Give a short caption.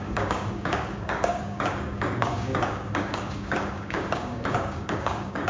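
Table tennis forehand rally: the plastic ball clicks in a quick, even rhythm as it is struck by the paddles and bounces on the table, with no break in the exchange.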